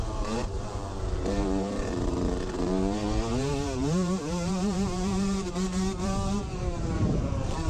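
2003 Yamaha YZ125's 125 cc single-cylinder two-stroke engine riding under load, revs rising and falling repeatedly. It holds a steady pitch for a couple of seconds, then backs off near the end.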